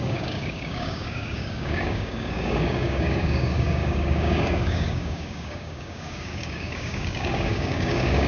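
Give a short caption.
A boat engine running on the river.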